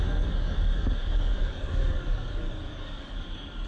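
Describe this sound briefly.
Bajaj Pulsar RS 200 motorcycle ridden slowly in traffic.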